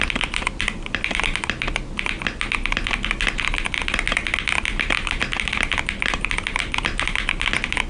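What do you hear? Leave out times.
Continuous fast typing on an Akko ACR Pro 75 mechanical keyboard with lubed Tescee Ice Candy linear switches, a polycarbonate plate, tempest tape and clear ASA keycaps.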